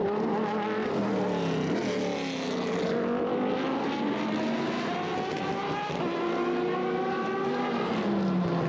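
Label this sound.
race car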